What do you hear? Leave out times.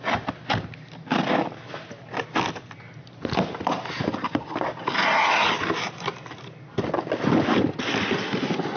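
A cardboard shipping case being handled and opened by hand: cardboard scraping and rustling with scattered knocks as it is moved.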